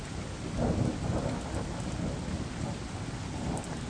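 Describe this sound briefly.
Thunder rumbling in long low rolls over steady rain.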